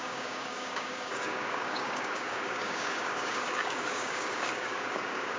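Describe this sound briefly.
Wooden spoon stirring a thick, wet mixture of ground beef, baked beans and diced tomatoes in an enameled cast iron Dutch oven, over a steady hiss from the hot pot.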